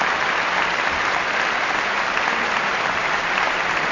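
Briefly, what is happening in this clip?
Concert hall audience applauding: steady, sustained clapping with no let-up.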